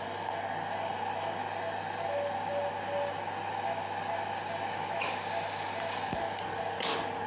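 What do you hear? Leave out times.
Operating-theatre background: a steady low hum and even hiss of running equipment, with a few sharp metallic clicks of surgical instruments.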